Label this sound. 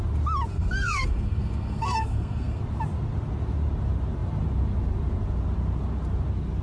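otter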